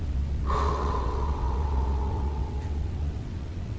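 A man's long breathy exhale, like a sigh, starting suddenly about a second in and fading away over about two seconds.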